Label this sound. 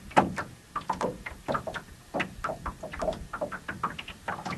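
water lapping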